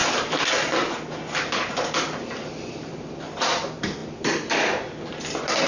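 Plastic tortellini package crinkling as it is cut open and handled, with three sharp clacks about three and a half to four and a half seconds in.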